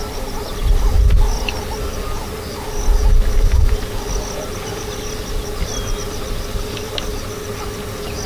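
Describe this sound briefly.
Steady chorus of buzzing, chirring insects over a constant low drone.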